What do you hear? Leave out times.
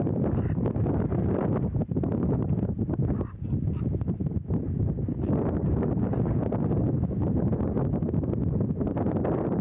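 Heavy wind buffeting the microphone throughout. Dogs are heard over it at times, barking and yipping.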